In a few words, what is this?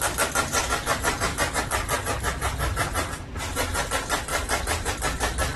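hand rubbing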